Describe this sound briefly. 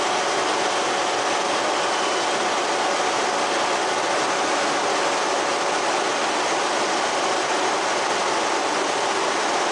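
Radial-axial ring rolling mill rolling a red-hot steel ring: steady, loud mechanical noise with faint steady hum tones underneath.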